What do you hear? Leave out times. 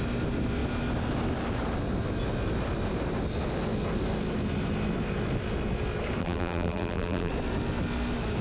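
Yamaha MT-03 motorcycle engine under way.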